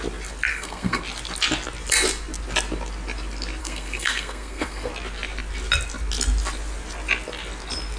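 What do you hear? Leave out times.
Close-miked eating sounds: irregular wet smacks and clicks of chewing and of fingers working fufu and ogbono-okra soup, over a steady low hum.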